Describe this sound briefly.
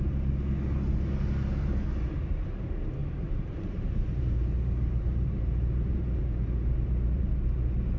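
A car being driven, heard from inside the cabin: a steady low engine drone and road rumble.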